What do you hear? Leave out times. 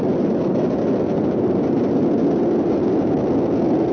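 Space Shuttle Discovery's solid rocket boosters and main engines during ascent.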